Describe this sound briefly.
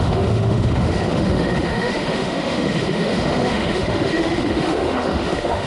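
Helicopter hovering low, its rotor and engine noise steady over the rushing of fast floodwater.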